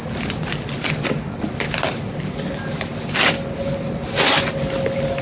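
Flattened cardboard box being gripped and folded by hand: irregular rustling and crinkling of cardboard, with a sharp crack about two seconds in and two louder rustles past the middle.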